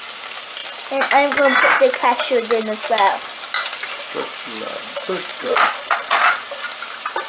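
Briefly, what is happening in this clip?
Chopped mixed vegetables (carrot, sweet corn, beans, capsicum) sizzling in oil in two enamelled saucepans on a gas hob, with a steady hiss. Plastic spatulas scrape and knock against the pans as they are stirred, in irregular strokes.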